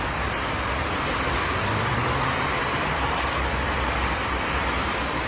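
Steady outdoor rumble of road traffic, swelling a little about one and a half seconds in as if a vehicle passes.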